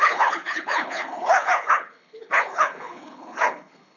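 Small dog growling and barking in playful aggression as it attacks a pillow: a dense run of growl-barks for about two seconds, then three short bursts with gaps between them.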